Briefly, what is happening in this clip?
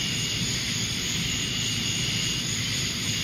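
Steady outdoor night ambience: a constant hiss and low hum.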